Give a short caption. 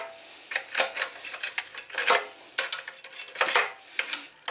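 Steel pliers clinking and scraping against the metal at the exhaust port of a 1973 Briggs and Stratton engine: an irregular run of sharp metallic clicks and knocks, some ringing briefly.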